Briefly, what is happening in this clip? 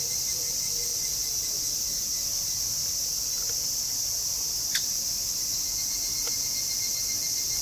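Steady, high-pitched chirring of an insect chorus, with a fainter pulsing trill coming and going and a few small clicks.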